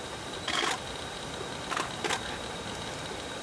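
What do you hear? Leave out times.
About a dozen camera shutter clicks, some single and some in quick pairs, at irregular intervals over a near-silent background with a faint steady high-pitched hum.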